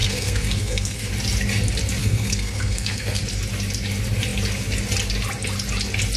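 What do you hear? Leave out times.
Hot cooking oil in an aluminium wok sizzling, a steady crackling hiss as it heats up with salt stirred into it, small bubbles forming at the edges of the pan.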